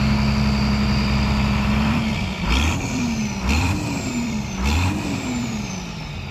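Hino FM 260 truck's six-cylinder turbodiesel held at raised revs, then blipped four times about a second apart. Each blip rises and drops back, and a high whistle falls away after it.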